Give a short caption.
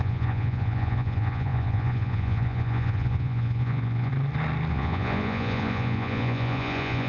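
Flat-bottom V-drive race boat's engine running at high speed, heard close to its stern exhaust pipes, with a steady rush of water and wind.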